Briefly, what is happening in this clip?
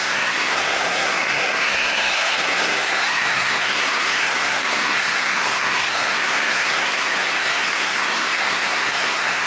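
Canned crowd applause.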